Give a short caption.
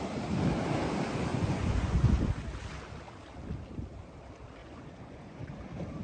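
Ocean surf washing up on a beach, with wind buffeting the microphone.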